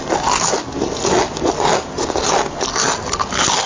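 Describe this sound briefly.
Close-miked crunching as crispy fried vegetable fritters are bitten and chewed.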